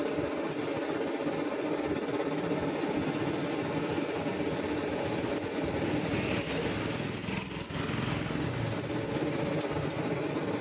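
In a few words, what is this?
engine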